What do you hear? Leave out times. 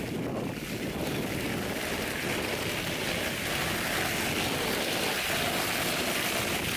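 Dogsled runners hissing over packed snow as the husky team pulls, with wind buffeting the microphone.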